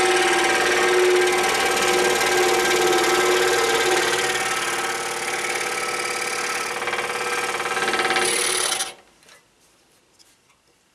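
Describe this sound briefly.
Excalibur scroll saw running steadily, its blade stroking up and down as it cuts through a block of wood.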